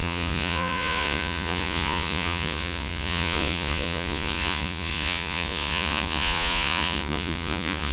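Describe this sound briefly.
Freight train of open-top gondola wagons rolling past at close range: a continuous rumble and clatter of wheels over the rails, with a few brief high squeals from the wheels.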